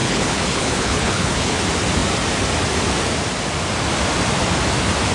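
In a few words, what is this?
stream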